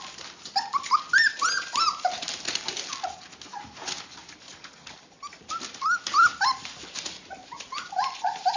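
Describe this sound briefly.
Young Border Collie puppies whining and yipping in short, high-pitched squeaks that come in repeated bouts, with newspaper rustling under their paws.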